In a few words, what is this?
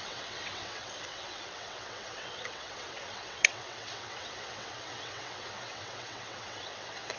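outdoor ambience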